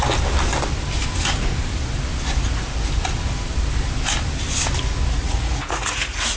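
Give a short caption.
Cardboard smart-watch box being handled and opened by hand: scattered clicks, taps, scrapes and rustles of packaging, over a low handling rumble.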